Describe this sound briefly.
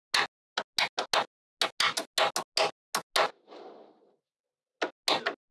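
Small magnetic balls clicking sharply as rows and strips of them are snapped into place, in quick irregular runs of clicks with short pauses between. Now and then there is a brief soft rustle of balls sliding against each other.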